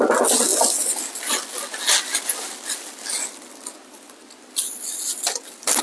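Dry raffia strands rustling softly as they are pulled apart by hand, in scattered short bursts, with one sharp tap about five and a half seconds in.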